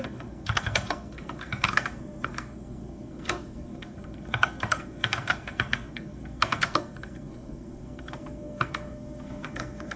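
Computer keyboard being typed on in short bursts of keystrokes, with pauses between the bursts and a lull of a second or so shortly before the end.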